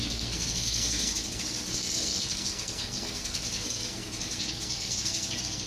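Steady, high-pitched chirring made of rapid fine pulses, strongest in the middle, from animals calling in the surroundings.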